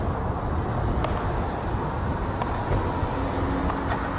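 Road traffic noise picked up outdoors, a steady rumble of passing vehicles with a few sharp clicks. A faint steady hum joins near the end.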